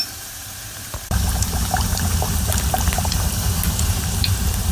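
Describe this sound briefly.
Cookie batter on a rosette iron deep-frying in hot lard in an enamel pot: a soft, steady sizzle with scattered light clicks of the metal iron against the pot.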